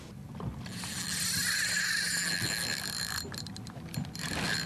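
A fishing reel being cranked, a steady whir, followed a little past halfway by a run of quick clicks.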